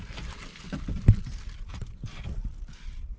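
Wooden poles being lifted and moved, with scattered knocks and scraping of wood on wood and stone, and one sharp knock about a second in.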